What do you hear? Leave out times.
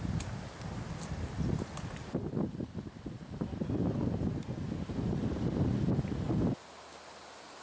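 Wind buffeting the microphone in irregular gusts.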